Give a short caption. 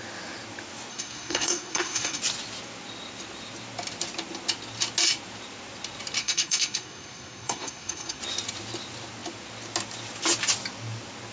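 Pencil drawn in short scratchy strokes along a wooden straightedge, marking lines on a wooden spindle blank.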